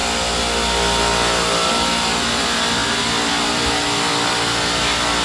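Refrigeration rack's scroll compressors running: a steady machine-room drone with a constant hum.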